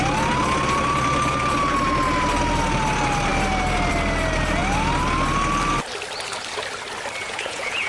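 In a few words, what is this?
siren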